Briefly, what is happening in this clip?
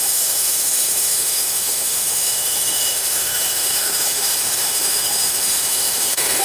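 Horizontal band sawmill running with its blade cutting through a log: a steady motor hum under a high hiss.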